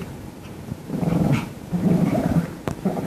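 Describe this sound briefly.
Pomeranians play-growling at each other while play-fighting.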